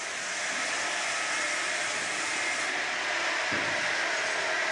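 Multi-blade rip saw running and cutting wood fed on its conveyor, a loud steady sawing noise. A dull thump comes a little over two-thirds of the way through.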